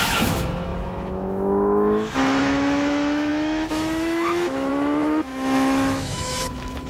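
Honda 1000 cc superbike's inline-four engine accelerating hard through the gears. Its pitch climbs steadily and drops sharply at each of several upshifts, then it fades near the end.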